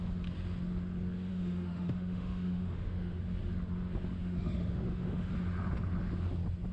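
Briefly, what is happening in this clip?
Tiller-steered outboard motor driving the boat at speed.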